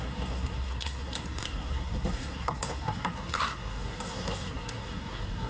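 A whole crab's top shell being pried off by gloved hands: a string of sharp cracks and wet clicks, busiest in the middle, as the shell separates from the body.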